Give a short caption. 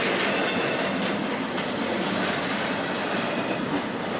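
Empty BNSF double-stack intermodal well cars of a freight train rolling past close by: a steady noise of steel wheels running on the rails, with a few brief high-pitched squeals along the way.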